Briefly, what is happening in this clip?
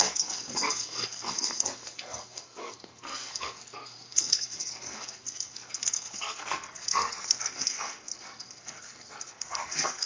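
Two dogs play-fighting, with growling, yips and scuffling.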